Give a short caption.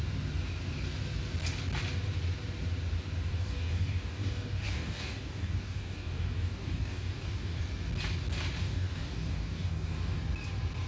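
Tram running along the track with a steady low rumble and scattered sharp clicks from the wheels over the rails.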